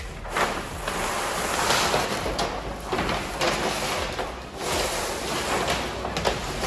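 Vinyl wrap film being squeegeed and pulled by hand onto a flat panel: repeated rustling, scraping swells of the film and squeegee rubbing.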